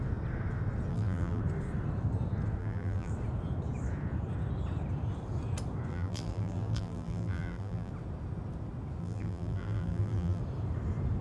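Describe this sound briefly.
Crows cawing now and then over a steady low outdoor rumble of wind and ambience.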